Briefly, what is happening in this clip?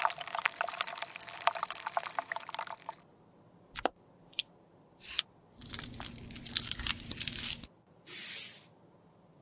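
A series of short, close-miked handling sounds of lipstick being reworked: lipstick melting in glass beakers on a hot plate, a metal spatula scraping soft red lipstick, and a rod stirring melted lipstick in a glass beaker.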